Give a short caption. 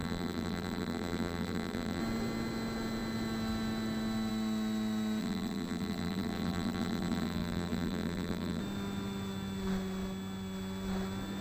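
WingDragon RC plane's electric motor and propeller running in flight, heard from the onboard camera as a steady whine over wind rush.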